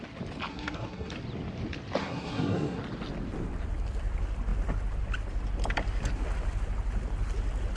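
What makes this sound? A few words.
wind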